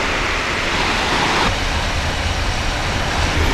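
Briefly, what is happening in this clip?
Small waves washing onto a beach, a steady rushing noise that shifts in level a few times.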